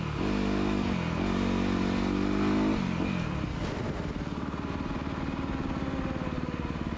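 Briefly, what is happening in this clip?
Dirt bike engine running hard at road speed. Its pitch dips and climbs back several times, as at gear changes or throttle lifts, with long stretches held steady in between.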